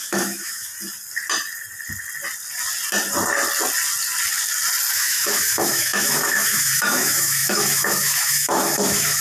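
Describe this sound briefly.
Onion-tomato masala with crushed garlic and turmeric sizzling in oil in a metal kadai, stirred with a metal ladle that scrapes and knocks against the pan in irregular strokes.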